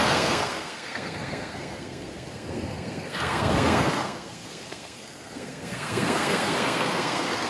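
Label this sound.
sea waves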